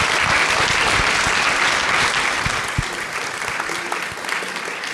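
Audience applauding in a hall at the end of an interview, the clapping slowly fading.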